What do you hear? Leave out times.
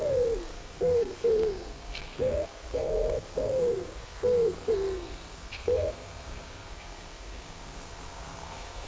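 Common wood pigeon singing.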